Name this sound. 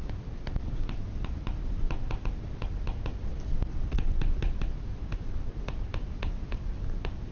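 stylus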